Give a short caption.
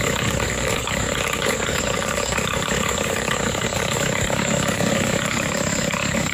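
Small battery-powered DC motor spinning a propeller cut from a plastic bottle, giving a steady whirring buzz.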